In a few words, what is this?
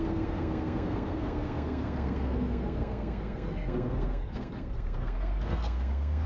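garbage truck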